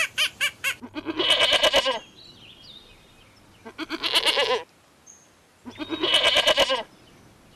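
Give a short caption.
A string of different animal calls. First comes a dense run of chirping.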